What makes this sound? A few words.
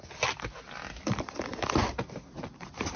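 handling noise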